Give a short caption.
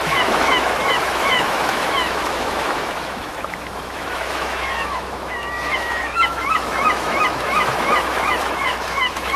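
Ocean surf washing in a steady rising and falling hiss.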